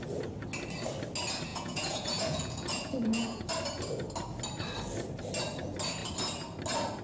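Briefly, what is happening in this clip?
Many light, hard clinks in quick, irregular succession, small objects striking together.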